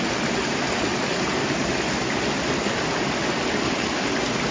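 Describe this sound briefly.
Small forest stream tumbling over rocks: a steady rush of running water.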